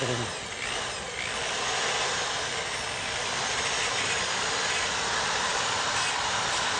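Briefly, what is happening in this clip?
Corded electric drill spinning a 400-grit sanding pad against a clear-coated alloy wheel: a steady whirring hiss of abrasive on metal.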